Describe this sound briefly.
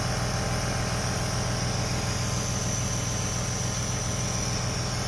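Compressor nebulizer running steadily, a continuous motor hum with an even hiss of air, while it drives medication mist into a nebulizer cup for a cat's aerosol treatment.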